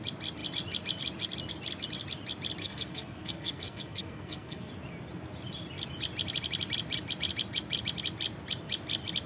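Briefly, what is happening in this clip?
Recorded prenjak (prinia) calls played through a small speaker as a trapping lure.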